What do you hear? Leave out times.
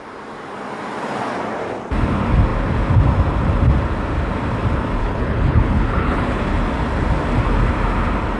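An Audi A8 saloon driving by on an open road.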